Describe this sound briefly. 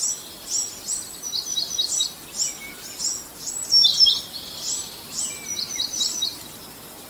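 Birds chirping.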